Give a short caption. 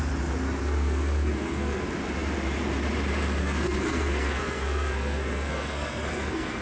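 Street traffic noise.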